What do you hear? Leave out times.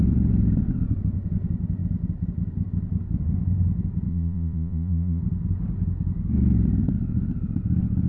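Honda CRF1000L Africa Twin's 998 cc parallel-twin engine heard from the saddle, accelerating and easing off again and again through the gears. Its pitch rises and falls several times.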